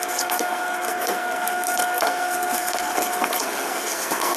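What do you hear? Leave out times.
Wooden spatula tossing cabbage and noodles in a stainless steel wok: irregular clicks and knocks of the spatula against the pan, over a faint steady whine.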